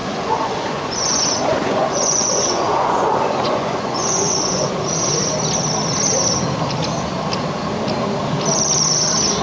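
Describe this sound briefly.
A flock of Bohemian waxwings calling.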